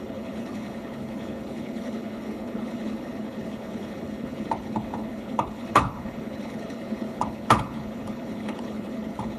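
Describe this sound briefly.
About six sharp hammer blows on sheet metal.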